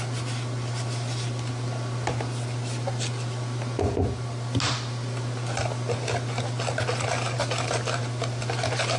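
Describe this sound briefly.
Small wire whisk stirring thin chocolate pie filling in a bowl.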